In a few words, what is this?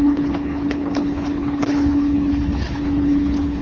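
motor hum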